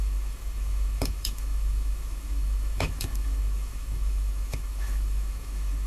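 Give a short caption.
A few sharp clicks from a hand RJ45 crimping tool as its cutter trims the ends of Cat5 cable wires.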